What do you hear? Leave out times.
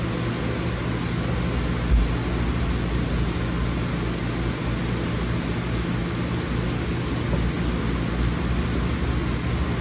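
Steady low room hum, like a running fan, with a handful of sharp clicks and knocks as gaming-chair parts are handled during assembly.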